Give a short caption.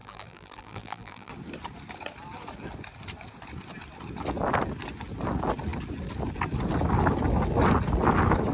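Horses' hooves clip-clopping at a walk on a dirt track, a steady run of hoof strikes.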